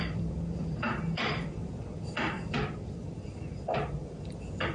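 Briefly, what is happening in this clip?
About a dozen light clicks and taps at irregular intervals, over a faint low steady hum.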